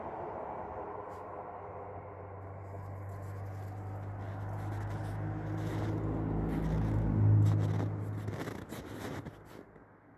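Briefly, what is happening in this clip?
A red fox chewing and tearing at a soft toy on snow: irregular crackling and scraping clicks.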